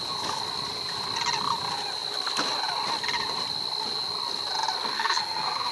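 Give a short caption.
Sandhill cranes calling, their bugling calls repeated and overlapping all through.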